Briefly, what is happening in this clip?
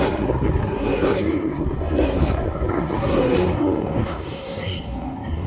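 CN train cars rolling directly over a phone lying between the rails: a loud, continuous rumble and rattle of steel wheels on the rails with repeated clacks as the wheelsets pass.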